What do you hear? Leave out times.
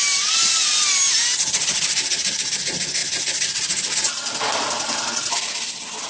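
A small rotary tool with a sanding drum grinding a steel wrench.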